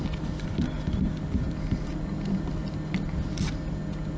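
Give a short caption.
Irregular small clicks and scrapes of a stiff leather lace being pulled and worked into a snake knot by hand, with a sharper click now and then.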